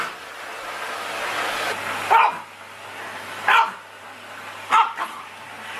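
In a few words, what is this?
dog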